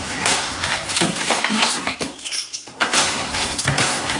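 Rapid banging and clattering as a man smashes a computer monitor, keyboard and desk items in a rage, with glass clinking and breaking among the blows. The racket pauses briefly just before three seconds in, then starts again.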